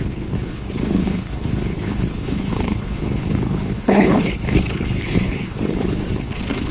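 Domestic long-haired ginger cat purring close up, a steady low rumble that swells and eases with each breath, with a louder swell about four seconds in. It cuts off suddenly just before the end.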